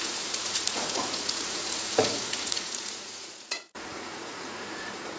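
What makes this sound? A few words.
frying food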